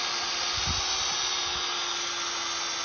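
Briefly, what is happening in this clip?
Handheld electric grinder-polisher with a diamond pad wet-grinding the surface of a cured concrete countertop.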